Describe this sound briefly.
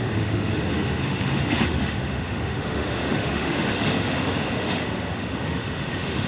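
Double-stack intermodal container train rolling past on its well cars: a steady rumble of steel wheels on rail with occasional clicks.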